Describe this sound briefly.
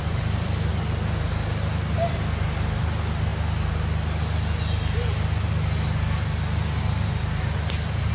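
Outdoor ambience.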